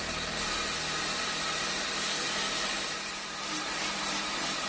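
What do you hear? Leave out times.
Wood lathe running steadily while a turned wooden piece spins and is worked by hand.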